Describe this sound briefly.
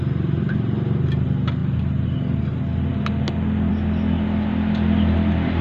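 A low engine drone that grows gradually louder, with a few light clicks and taps of small metal flashlight parts being handled.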